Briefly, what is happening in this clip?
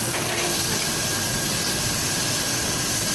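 Shrimp frying in oil in a stainless steel pan, a steady sizzle.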